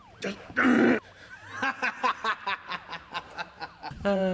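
A man laughs in a run of short, breathy pulses, after one loud burst about a second in, and ends on a falling groan. A siren wails faintly behind.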